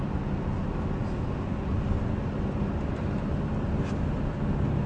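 Inside the cab of a moving light truck: steady engine hum and tyre and road noise at cruising speed.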